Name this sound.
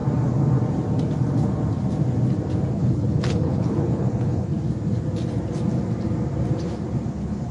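motor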